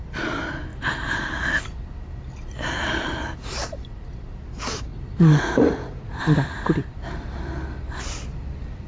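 A woman crying: a string of gasping, sniffling sobs and shaky breaths, with a couple of voiced sobs around the middle.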